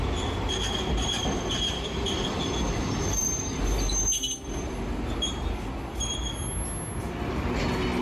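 Hiroden 1900-series streetcar passing close by on street track, its steel wheels rumbling on the rails. Short, high-pitched wheel squeals come and go through the pass.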